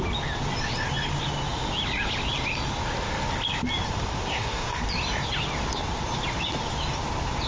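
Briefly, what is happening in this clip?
Wild birds chirping and singing faintly, many short calls throughout, over steady low outdoor background noise, with an occasional soft knock.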